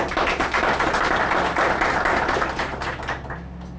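Audience applauding, many hands clapping at once, dying away about three and a half seconds in.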